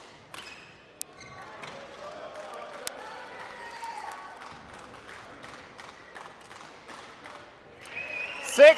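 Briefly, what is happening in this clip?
Badminton rally.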